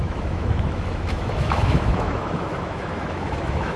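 Wind buffeting the microphone with a steady low rumble, over faint water sounds from the pool.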